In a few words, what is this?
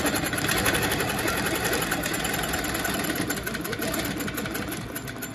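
quilting machine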